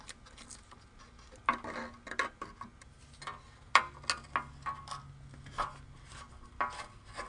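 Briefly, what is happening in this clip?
Brass saw screws and nuts being worked out of a hand saw's wooden handle and set down on the bench: scattered small metallic clinks and clicks.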